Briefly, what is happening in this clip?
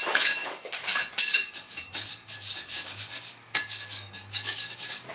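Stones being laid by hand into a wall opening: a run of gritty scrapes and knocks and clinks of stone on stone.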